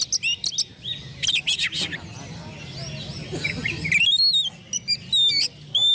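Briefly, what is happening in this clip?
Male oriental magpie-robin (kacer) singing loudly in its fighting mood: rapid, varied runs of sharp whistles, chirps and harsh squawks in bursts, with brief pauses between phrases.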